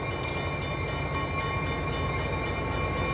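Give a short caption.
Diesel switcher locomotive approaching, its engine running and growing louder.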